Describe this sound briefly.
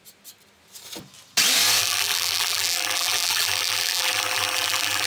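A few faint taps and handling noises.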